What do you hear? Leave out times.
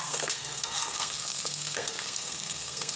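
Ghee sizzling in an aluminium pressure cooker, with cumin seeds and black pepper crackling as they pop.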